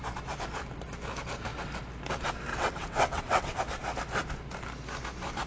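A hand sanding tool scraping back and forth on costume foam in quick, even strokes, several a second, louder in the middle. The tool is tearing foam out of a part that catches and fits too tightly.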